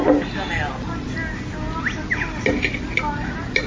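Tableware being handled: a sharp knock just after the start, then three short clinks of a metal fork against a ceramic plate in the second half.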